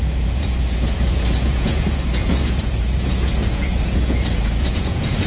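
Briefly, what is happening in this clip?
Scania N94UB single-decker bus's diesel engine running under way: a steady low drone with frequent rattling clicks.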